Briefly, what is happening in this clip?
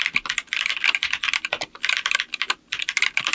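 Fast typing on a 60% mechanical keyboard with Zeal Clickiez 40g switches on an FR4 plate in an aluminium case, with doubleshot ABS keycaps: rapid irregular key clacks.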